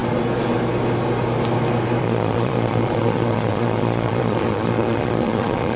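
Steady low electrical hum with a faint even hiss: room tone with no programme audio.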